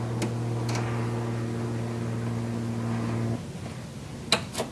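A steady electrical or motor hum that cuts off abruptly about three and a half seconds in, followed by a few light clicks.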